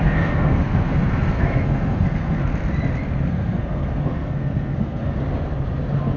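Freight train of tank wagons rolling past, a steady rumble of wheels on rail with a low hum underneath, easing off slightly toward the end.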